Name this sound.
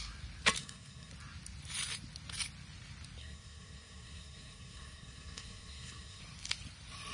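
frying food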